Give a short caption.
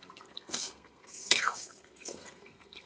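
A metal spatula scraping and clinking against an iron kadai, at irregular moments, while chopped cabbage is stir-fried over a wood fire, with a faint steady sizzle underneath.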